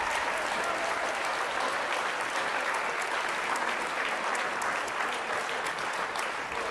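Crowd applauding steadily, many hands clapping in a gymnasium.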